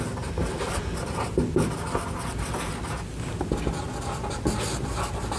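Marker pen writing on a whiteboard: faint scratchy strokes broken by a few light taps as the letters are formed.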